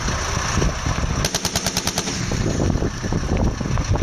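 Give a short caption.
Browning M2HB .50-calibre heavy machine gun firing short bursts of roughly eight to ten rounds each, evenly spaced.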